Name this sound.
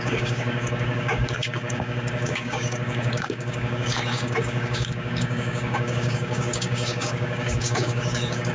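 motor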